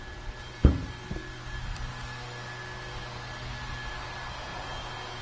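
A steady low hum with a faint high whine over it, broken about half a second in by one sharp knock and a fainter one just after.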